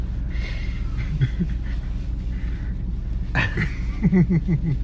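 A man laughing in a run of short, quick bursts about three and a half seconds in, after some quieter breathy chuckles, over a steady low hum.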